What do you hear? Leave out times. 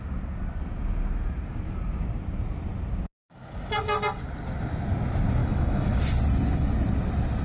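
Police car siren wailing: it rises, holds and falls in pitch over road traffic.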